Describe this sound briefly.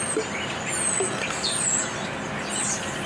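Outdoor ambience: many small birds chirping and calling over a steady low hum of distant traffic and machinery.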